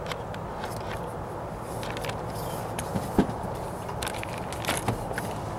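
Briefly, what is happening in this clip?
Scattered light clicks and taps from handling, irregularly spaced, over a steady low background hum.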